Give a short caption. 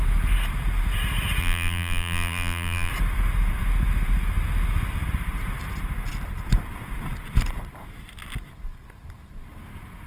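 Wind rushing over the microphone in paragliding flight.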